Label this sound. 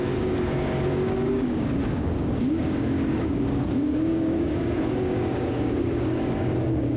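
race car engine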